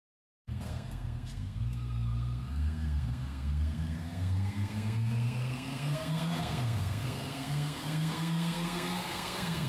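Honda CBR650R inline-four engine running through its stock exhaust, cutting in suddenly after a short silence. It is revved, with the pitch climbing through the middle and two quick dips and recoveries near the end.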